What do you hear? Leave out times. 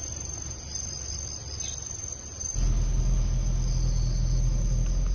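Crickets trilling faintly and steadily at a high pitch.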